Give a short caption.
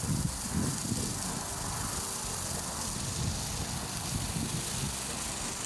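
Andersons LCO-1000 walk-behind broadcast spreader pushed across a lawn, its wheels, gears and spinning impeller rattling steadily as it flings out granules.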